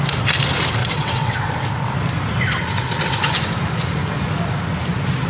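Dry fallen leaves rustling and crackling under long-tailed macaques' hands and feet as a mother and baby move about, in irregular clusters of crackles. A few faint chirping calls sound in the background.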